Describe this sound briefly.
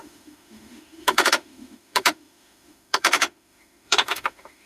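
A steel wood chisel knocked into a wooden slab, cutting out a square hole: sharp, irregular knocks and clicks of the tool biting and chips breaking away.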